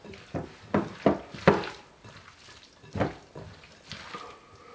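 A hand squeezing and mixing chicken pieces in green curry paste to marinate them: short wet squelching strokes, three in quick succession about a second in, then another a little after three seconds.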